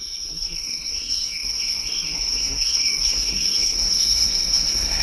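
A steady, high-pitched insect-like drone with warbling bird-like chirps over it, fading in from silence.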